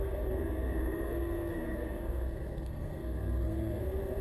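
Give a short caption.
A car driving slowly through city traffic, heard from a camera mounted on its hood: a steady low rumble of engine, road and air.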